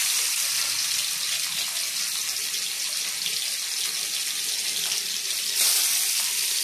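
Raw shrimp dropped into hot mustard oil in a metal kadai, sizzling at once with a sudden loud hiss that holds steady. The sizzle swells again about five and a half seconds in as the shrimp are turned with a spatula.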